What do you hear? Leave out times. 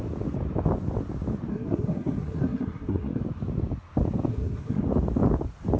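Wind buffeting a cell phone's microphone in heavy gusts.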